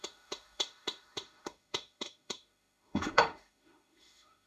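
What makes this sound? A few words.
hammer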